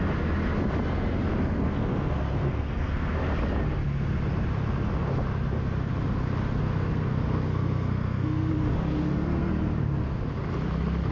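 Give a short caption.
Engine of a small motorbike running steadily while it is ridden, its note shifting up and down a little with the throttle, over wind and road noise on the microphone.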